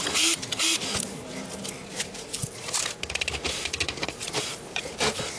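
A cordless drill-driver spinning in a few short pulses to back out screws, followed by a quick run of clicks and rattling as metal and plastic parts are handled, with a louder knock about five seconds in.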